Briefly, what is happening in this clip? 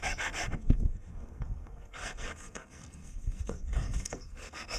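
Half-round file rasping across a wooden pendulum rod, scalloping out its sides to fit the gimbal.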